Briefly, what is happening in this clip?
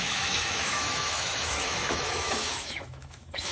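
Dyson cordless stick vacuum running with a brush tool held against a dog's coat.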